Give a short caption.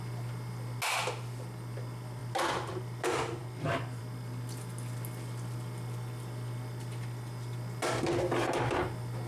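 Plastic coffee maker parts clicking and knocking as they are handled and fitted back together. The sharp clicks come irregularly.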